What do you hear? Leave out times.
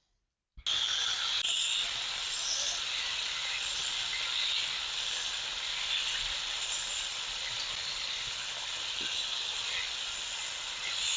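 Masala-coated chicken pieces deep-frying in hot oil in a wide iron pan: a steady sizzle with scattered crackles.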